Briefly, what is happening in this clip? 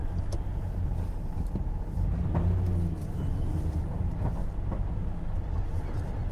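Engine and running noise of an RV rig heard from inside the cab as it moves into a parking spot, a steady low rumble.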